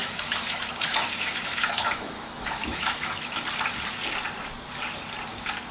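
Water being poured slowly from a measuring cup into a container on a scale, an uneven stream splashing into the water already in it, for weighing the water to mix with dental stone.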